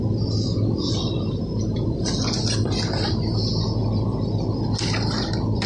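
Shop background noise: a steady low hum with faint rustling, and two sharp clicks near the end.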